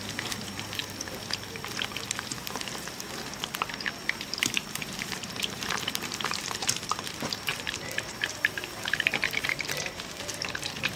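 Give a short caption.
Batter-coated egg pakoras deep-frying in hot oil in a steel kadhai: a steady sizzle with dense crackling.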